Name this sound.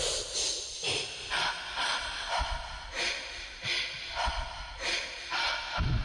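breathing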